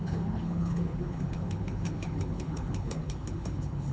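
Round metal flour sieve being shaken to sift flour and baking powder into a bowl, its mesh and rim giving light, regular ticking about five times a second from a little over a second in, over a steady low hum.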